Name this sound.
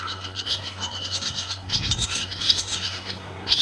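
barn swallow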